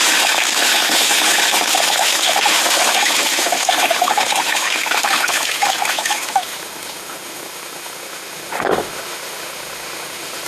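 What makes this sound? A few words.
liquid pouring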